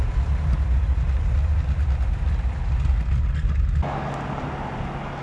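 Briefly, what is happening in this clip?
Motor scooter riding along a road, with heavy wind rumble on the microphone.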